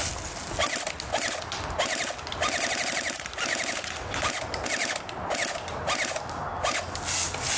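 Airsoft rifle firing about ten short full-auto bursts of rapid clicking shots, with one longer burst about three seconds in.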